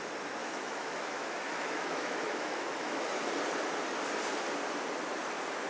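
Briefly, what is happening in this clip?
Steady hiss of falling rain, with no distinct events, slowly growing louder.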